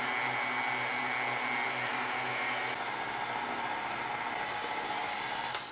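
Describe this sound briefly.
Tilt-head stand mixer's motor running with its wire whisk beating heavy cream as avocado purée is added.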